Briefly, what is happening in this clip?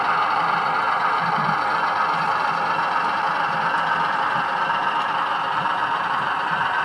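Bachmann 00 gauge Cravens class 105 DMU model running on the layout: a steady whir and rattle of wheels on model track, mixed with the sound decoder's diesel engine note.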